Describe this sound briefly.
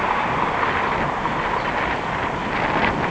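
Wind rushing over the microphone of a moving bicycle, mixed with passing street traffic.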